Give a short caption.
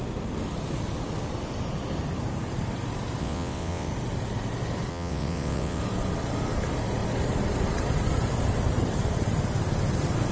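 Motorcycle engine running at low speed in city traffic, with a steady low hum and road noise, heard from the rider's seat; it grows a little louder late on as the bike picks up speed.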